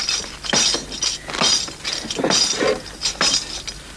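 Hand-held tambourine struck in a slow, even beat, about one hit a second, each hit a short shimmer of jingles.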